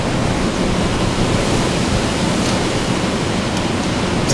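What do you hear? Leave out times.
Hurricane wind and rain making a steady, even rush of noise, with a few faint ticks.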